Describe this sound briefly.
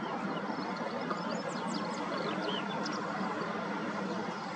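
Small birds chirping and twittering over a steady outdoor background hiss.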